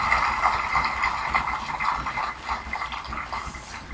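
Audience applause, fading away near the end.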